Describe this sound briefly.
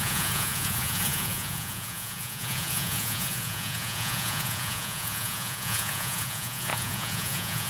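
Chilli sambal bubbling and sizzling in plenty of oil in a wok, a steady rush over a low hum.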